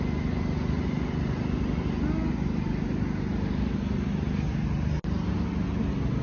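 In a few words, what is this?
vehicle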